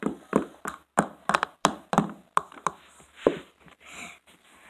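Plastic toy horse figurine tapped against a hard floor in a walking rhythm, about three taps a second, stopping about three and a half seconds in.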